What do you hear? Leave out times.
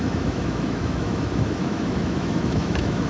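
A car engine idling steadily, a low even rumble, as it warms up in deep cold.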